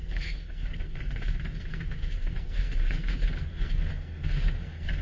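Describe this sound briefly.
Glider rolling fast over a bumpy grass airfield on its take-off run: wheel rumble and rattling knocks from the airframe and canopy grow louder as it picks up speed, over a steady low drone.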